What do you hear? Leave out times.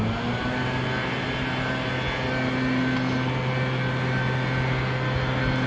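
A motor vehicle engine running with a steady droning hum.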